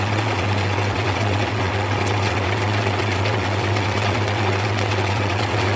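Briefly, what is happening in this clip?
Metal lathe running with a steady motor hum while the tool counterbores an aluminium collar held in the three-jaw chuck.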